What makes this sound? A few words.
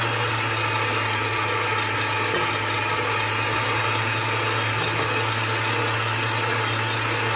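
electric mixer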